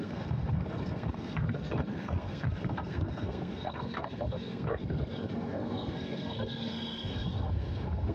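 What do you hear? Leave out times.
Wind buffeting the microphone over the steady running and road noise of a moving vehicle, with gusty rumbles throughout.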